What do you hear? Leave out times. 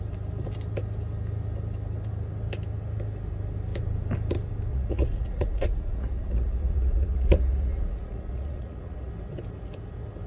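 Thin metal pick chipping and prying laser-loosened back glass off an iPhone 11: irregular sharp ticks and scrapes of metal on glass, with small glass pieces cracking and clinking as they come away.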